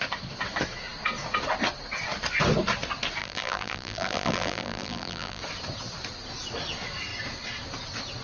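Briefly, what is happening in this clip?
Scattered faint knocks of wood being handled, with faint chicken clucking.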